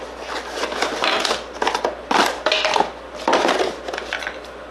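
Crinkling and rustling of plastic sleeves and cardboard packaging being handled, in several irregular bursts.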